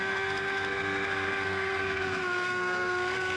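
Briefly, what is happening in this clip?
Racing motorcycle's engine heard onboard at high revs through long corners.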